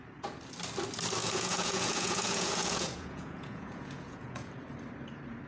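Sewing machine stitching a line on an elastic waistband in one fast burst of about two seconds that starts just over half a second in. A few clicks come before it, and it drops back to a quieter rattle afterwards.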